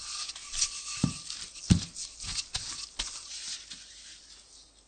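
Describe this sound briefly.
Wooden rolling pin rolling out laminated puff pastry dough on a floured countertop: a dry, scraping hiss of the pin and dough over the flour. Several knocks come when the pin is set down or pressed on the dough, with a quieter pause in between.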